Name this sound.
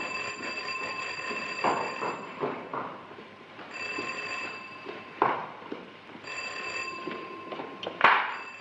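alarm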